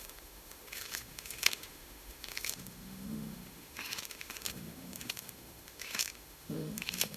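Tabby cat biting and chewing a pigeon's carcass: quiet, irregular crunches and sharp snaps of feather and bone, the sharpest about one and a half seconds in. Three short low pitched sounds come in between, near three, four and a half and seven seconds in.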